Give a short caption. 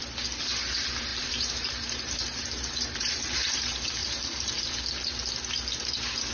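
Ripe plantain slices frying in hot vegetable oil: a steady crackling sizzle.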